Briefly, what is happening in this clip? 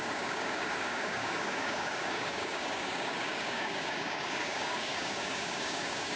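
Waterfall: a loud, steady rush of falling water.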